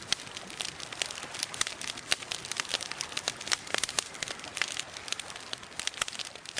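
Wood campfire crackling: irregular sharp pops and snaps over a soft hiss, growing quieter near the end.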